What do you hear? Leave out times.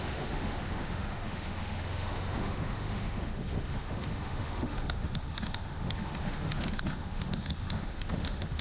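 Motorcycle being ridden, its engine running under a steady rush of wind on the microphone.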